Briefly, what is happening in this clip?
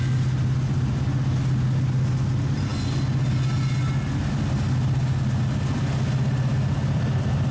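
Diesel-electric freight locomotives, an EMD SD70ACe leading a GE AC44C6M, working under power as a loaded train pulls out and approaches.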